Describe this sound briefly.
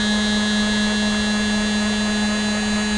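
Stepper motor driving a linear stage along its axis at a steady 40 inches a minute, giving a steady pitched hum with several higher overtones.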